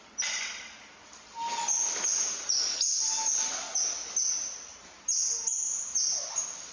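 Baby macaques giving a string of about ten short, high-pitched squeals, each dipping slightly in pitch at its start, from about one and a half seconds in, over some rustling of a plastic food bag.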